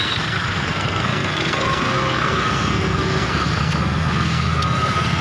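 An engine idling close by: a steady, evenly throbbing low rumble with a faint steady whine above it.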